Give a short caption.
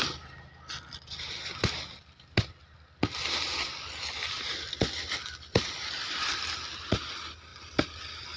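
Cotton plant stalks being chopped at the base with a wooden-handled hand tool: about eight sharp strikes at uneven intervals, with leafy branches rustling between them.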